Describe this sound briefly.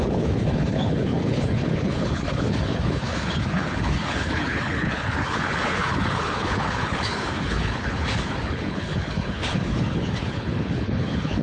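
Freight train of tank cars rolling past: a steady rumble of steel wheels on the rails, with a few sharp clacks as wheels pass over rail joints.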